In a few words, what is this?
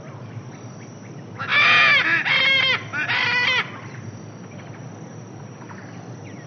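birds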